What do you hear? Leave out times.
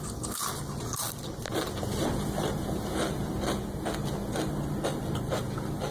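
A tortilla chip crunching as it is bitten and chewed.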